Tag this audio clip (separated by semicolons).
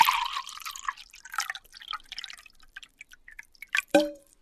filling; trickle; stream; splash; aqua